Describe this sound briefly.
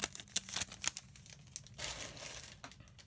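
Foil wrapper of a Topps baseball card pack crinkling as it is opened and the cards are pulled out, with many quick crackling clicks.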